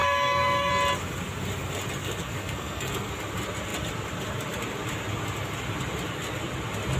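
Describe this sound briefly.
Vehicle engine and road noise heard from inside the cab while driving.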